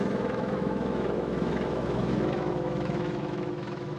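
A loud, steady mechanical running noise with a low hum and a fast flutter, coming straight after a tune on the organ has ended.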